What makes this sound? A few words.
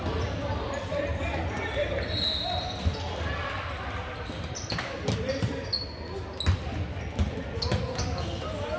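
basketball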